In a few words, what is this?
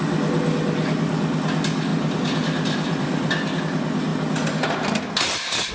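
factory machine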